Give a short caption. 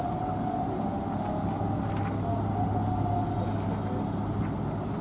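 Ship diesel engines droning steadily, with a strong low hum.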